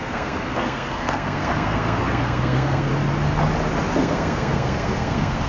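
Road traffic passing on the roadway beside the footway: a steady rush of cars with an engine hum that grows louder about half a second in.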